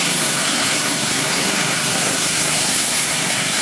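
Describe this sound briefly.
Engine of a John Deere Sabre riding lawn mower running steadily as the mower drives across the lawn.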